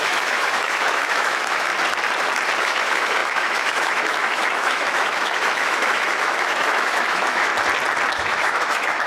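Audience applauding: dense, steady clapping that begins to die away at the very end.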